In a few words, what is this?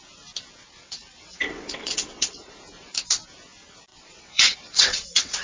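click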